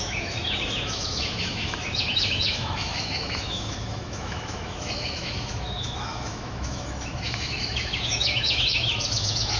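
Birds calling: many rapid high chirps and chattering, busiest about two seconds in and again near eight seconds in, over a steady low background rumble.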